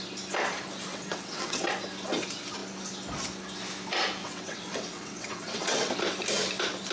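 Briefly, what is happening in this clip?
Irregular light metallic clinks and taps of a hand tool and screws against the car's front-end metal, as headlight support screws are worked out by hand. A steady low hum runs underneath.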